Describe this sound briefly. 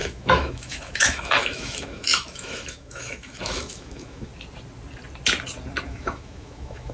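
Close-up mouth sounds of a person eating rice, leafy greens and duck fry by hand.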